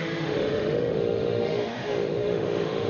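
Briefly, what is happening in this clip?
Small 50 cc Mofa moped engines revving as they ride a dirt track, the pitch repeatedly climbing under throttle and dropping off for the turns. The sound switches abruptly to another bike several times.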